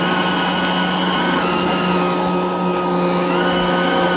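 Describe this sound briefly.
LG Hom-Bot robot vacuum cleaner running, a steady motor and fan whir with a high whine.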